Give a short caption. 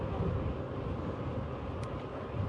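Steady wind rushing over the microphone with the rolling noise of bicycle tyres on tarmac, as a loaded bike is ridden along a road.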